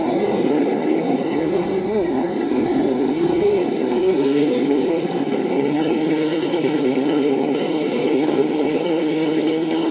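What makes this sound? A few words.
RC sound module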